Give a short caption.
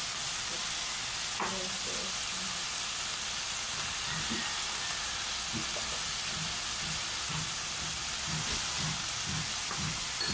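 Chopped garlic, ginger, onion and tomato sizzling steadily in hot oil in a stainless steel pan.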